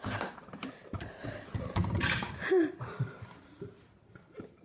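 A person breathing hard and harshly through a mouth burning from a hot chili pepper, with a short strained vocal noise a little under three seconds in, then quieter swallowing as milk is gulped from a glass. A knock at the very start as the milk jug is set down.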